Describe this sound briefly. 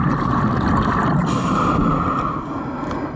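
Scuba diver breathing through a regulator underwater.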